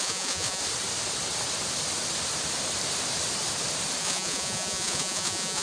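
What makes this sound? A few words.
stream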